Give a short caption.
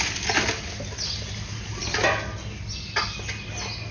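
Dry grass and hay rustling and crackling in irregular bursts as the fodder is handled, with one dull thump late on.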